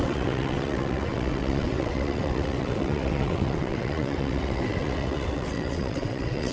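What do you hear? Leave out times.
Metra bilevel gallery passenger cars rolling past at close range: a steady rumble and rattle of steel wheels on rail that eases slightly as the train moves off.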